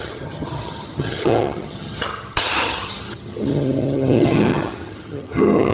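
Gym equipment knocks and thuds during deadlift preparation, with a sharp crack about two and a half seconds in, and a voice or heavy breath late on.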